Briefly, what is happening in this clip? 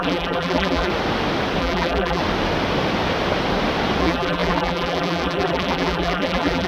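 Cascading waterfall pouring over rocks, a steady, unbroken rush of falling water.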